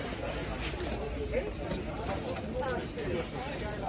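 Indistinct talk among people close by, over a steady background noise.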